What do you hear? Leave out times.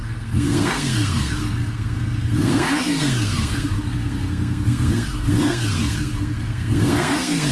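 Honda VFR400R (NC24) 399 cc V4 engine idling steadily.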